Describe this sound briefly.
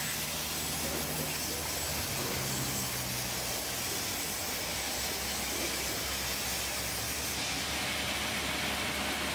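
Vertical band saw running and ripping wooden planks: a steady hiss of the blade through the wood over the low hum of the motor.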